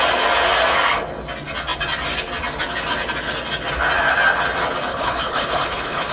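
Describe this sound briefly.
Ford Mustang fastback doing a burnout.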